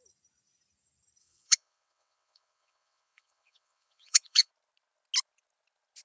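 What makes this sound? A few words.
clicks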